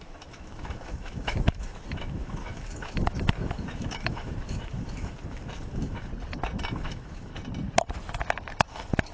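Raleigh Ascent mountain bike ridden over a rough dirt trail: the tyres rumble on the ground while the frame and chain rattle and click over bumps, with two sharp knocks about eight seconds in.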